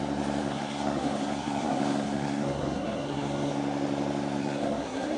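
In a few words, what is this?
engine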